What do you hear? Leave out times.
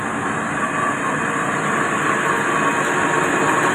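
Komatsu PC200-8 excavator's common-rail diesel engine running steadily at low idle.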